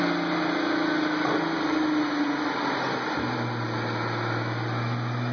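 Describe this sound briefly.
Hyundai Genesis Coupe's engine and exhaust running on a chassis dynamometer during a tuning session.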